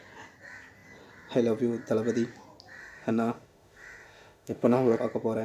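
A man's voice speaking in short phrases with pauses between them. Fainter hazy sounds fill the gaps.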